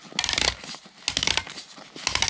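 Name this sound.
life jacket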